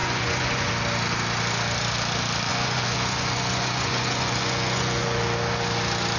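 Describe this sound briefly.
A steady mechanical drone from a running machine: a low hum with several held tones over a broad rushing haze.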